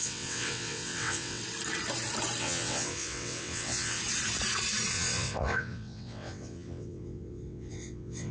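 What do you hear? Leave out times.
Water from a kitchen tap running into a cooking pot.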